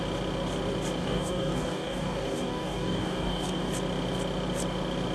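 A sanding stick drawn along the edge of a waterslide decal, cutting it to shape, gives short, faint, high scratching strokes about two a second. A steady electrical hum runs underneath.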